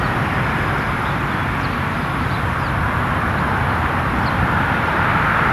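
Steady outdoor background noise with a few faint, brief bird chirps.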